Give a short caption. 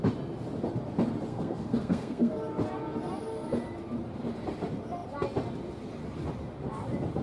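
Passenger coach wheels clattering over rail joints and points: a steady rumble broken by irregular sharp clacks and knocks.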